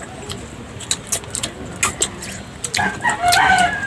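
A rooster crows once, about three seconds in, over scattered light clicks and taps of spoons on dishes.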